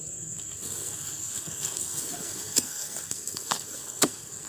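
A spiked metal pole (tojok) jabbed into an oil palm fresh fruit bunch: three sharp knocks in the second half, the last the loudest, over a steady high-pitched insect buzz.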